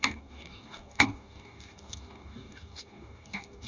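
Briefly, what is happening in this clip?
Slotted metal spatula mashing cooked flageolet beans in broth in a non-stick frying pan: soft wet squishing with irregular sharp taps of metal on the pan.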